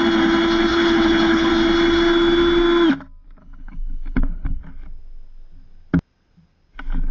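Cordless drill motor running at a steady pitch while drilling a hole in a pine board, loud because the drill carries the camera; it stops sharply about three seconds in. Then knocks and rattles of the drill being handled while the drill bit is swapped for a driver bit, with a sharp click about six seconds in.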